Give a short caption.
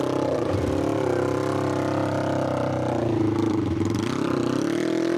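Polaris RZR XP 1000 parallel-twin engine revving under load on a steep dirt hill climb.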